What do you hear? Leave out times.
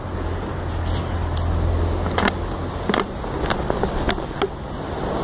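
A .410 bolt-action shotgun being loaded by hand.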